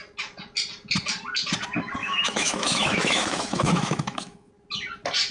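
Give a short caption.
Pet finches in a cage giving many short, quick chirps and peeps.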